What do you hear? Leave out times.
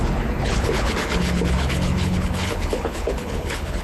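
Hand brush scrubbing a leather boot upper lathered with foamy cleaner.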